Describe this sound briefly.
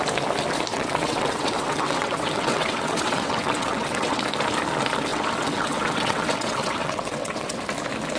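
Pork shoulder and vegetables in gravy and melting butter bubbling at a steady simmer in a black enamel roasting pan on a stovetop burner, a dense patter of small pops and crackles.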